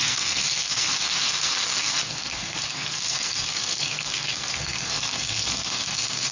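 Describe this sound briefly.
Potato cutlets shallow-frying in hot oil in a non-stick frying pan.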